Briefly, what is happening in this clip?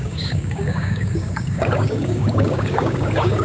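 Shallow muddy water sloshing and splashing, with many small irregular splashes and drips, as hands haul a set hook line with a caught snakehead up through the water.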